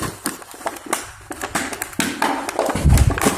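Stiff clear plastic blister packaging crackling and clicking in the hands as a multimeter's test leads are pulled out of it. The handling is a quick run of irregular crackles that grows louder about halfway through, with a few low thumps.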